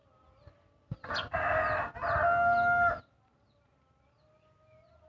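A rooster crowing once, loudly, for about two seconds starting around a second in, ending on a long held note.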